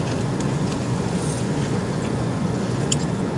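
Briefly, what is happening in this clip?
Steady low hum inside a car's cabin.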